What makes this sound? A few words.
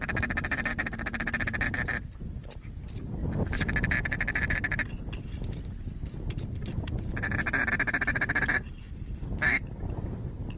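duck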